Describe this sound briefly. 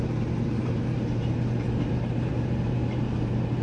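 Steady electrical hum of a reef aquarium's pumps running: one low constant tone over a faint even hiss.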